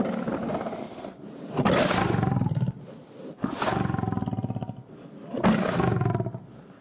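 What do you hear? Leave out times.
Lion roaring: a quieter call.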